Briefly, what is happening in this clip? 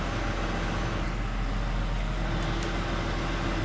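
Modern New Holland tractor's diesel engine running steadily, heard inside the cab as it drives and tows a dead tractor on a strap, with a few short knocks along the way.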